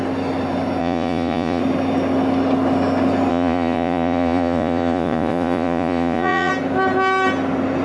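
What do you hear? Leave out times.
A Hellenic Railways class 220 diesel locomotive hauling passenger coaches approaches with its engine running steadily and sounds its horn in four short blasts.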